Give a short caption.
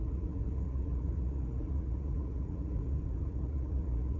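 Steady low rumble with a faint hum inside a car's cabin.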